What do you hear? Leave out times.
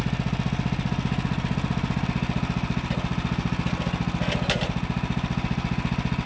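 Small gasoline engine of a portable bandsaw sawmill (Woodland Mills HM130max) idling steadily.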